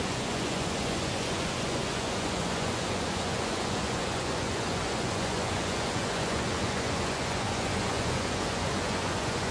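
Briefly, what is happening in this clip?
Large waterfall in flood, brown floodwater pouring over a rock ledge and through rapids: a loud, steady rush of water that never lets up.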